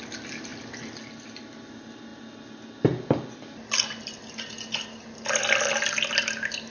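Gin poured into a glass measuring cup and then trickled from the cup into a copper cocktail shaker tin, the liquid splashing in two spells in the second half. Two sharp knocks a little over two and a half seconds in are the loudest sounds.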